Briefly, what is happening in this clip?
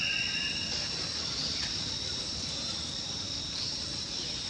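Steady high-pitched drone of an insect chorus.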